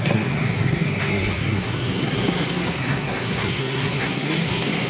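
Distant road traffic: a steady low engine hum with a few faint clicks.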